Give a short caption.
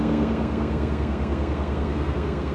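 Cab interior noise of a Kenworth semi-truck cruising on the highway: a steady low engine drone with road noise.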